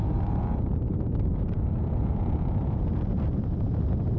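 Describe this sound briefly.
A tuned car engine at full throttle, climbing in pitch through the gears with brief dips at each shift, under heavy wind and road roar.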